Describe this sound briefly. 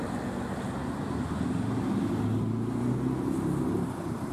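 Engines of Scania show trucks running through open exhaust pipes as the trucks drive past one after another, the deep rumble swelling and falling as they rev.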